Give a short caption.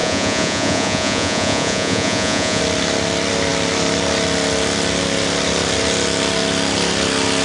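Stock V-twin pulling tractor engine running hard at high, steady revs under load.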